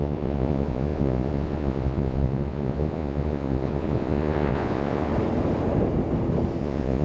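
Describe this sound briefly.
Wind rushing over the camera microphone on a moving BMW R 1150 RS, with the bike's boxer-twin engine running underneath.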